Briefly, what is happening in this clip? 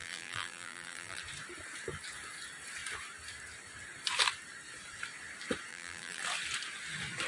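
Scattered knocks and rustles of footsteps and phone handling on a leaf-littered forest trail, with a few sharper knocks.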